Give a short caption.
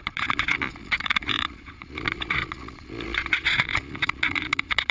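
Adventure motorcycle engine running on a rough dirt trail, its pitch rising and falling repeatedly with the throttle, under wind noise.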